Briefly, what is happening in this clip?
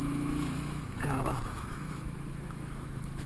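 Huoniao HN125-8 125cc cruiser motorcycle engine running steadily while riding, recorded from the rider's helmet camera.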